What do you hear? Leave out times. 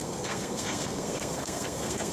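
Kelpies play-wrestling in snow, giving a few short grunting play vocalizations.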